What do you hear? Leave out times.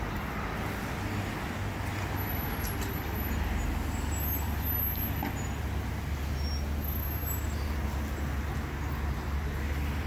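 Steady low rumble of an SUV engine and street traffic as a fire department Chevrolet Tahoe command vehicle rolls slowly out of a station bay.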